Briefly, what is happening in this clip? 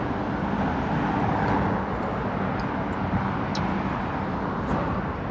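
Outdoor city street ambience: a steady wash of road traffic, with the low hum of passing car engines.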